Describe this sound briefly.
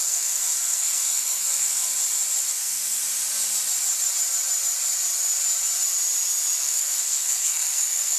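Angle grinder fitted with a 240-grit sanding disc running steadily as it sands the live edge of an ash slab. The motor's high whine wavers a little in pitch as the disc is worked along the wood.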